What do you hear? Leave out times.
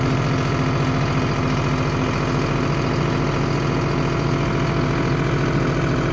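John Deere CRDI common-rail diesel tractor engine held at full throttle, running at a steady, unchanging high RPM.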